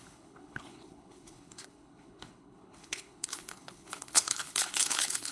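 Light clicks of trading cards being handled, then from about three seconds in, a booster pack's foil wrapper being crinkled and torn open.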